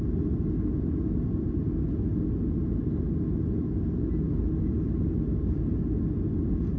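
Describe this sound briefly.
Boeing 737-700's CFM56-7B turbofan engines at takeoff thrust, heard from inside the cabin over the wing. They give a loud, steady, deep rumble through the takeoff roll and into the climb-out.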